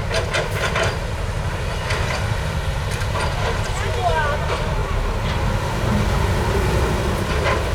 Taipei, Taiwan - The construction site
The construction site, Rode NT4+Zoom H4n
10 December 2011, ~11:00